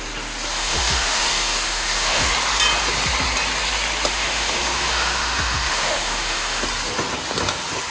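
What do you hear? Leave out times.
Oxtail pieces sizzling as they sear in oil and caramelized brown sugar in a metal pot, the browning stage of a Caribbean stew.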